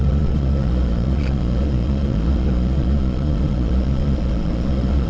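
Steady cockpit noise of a Learjet 45XR business jet on final approach: a loud, even rumble of airflow and turbofan engines, with a faint steady whine above it.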